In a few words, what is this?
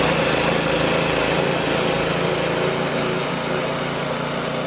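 snowblower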